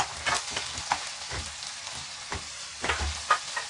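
Chopped vegetables sizzling in hot oil in a kadai while a slotted spatula stirs them, its strokes scraping against the pan at irregular intervals.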